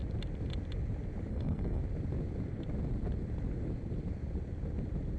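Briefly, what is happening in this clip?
Loud wind buffeting the microphone of a kite buggy's onboard camera as the buggy rolls across the beach, with irregular clusters of clicks and rattles from the buggy.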